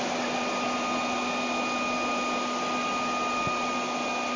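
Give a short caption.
A hand-held hair dryer blowing steadily while a small dog barks at it repeatedly.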